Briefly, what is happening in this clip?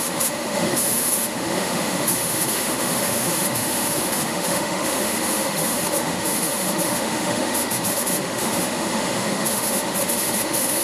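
Gravity-feed compressed-air paint spray gun hissing in repeated bursts as the trigger is pulled and released, coating a steel frame. Underneath is a steady running noise with a constant hum.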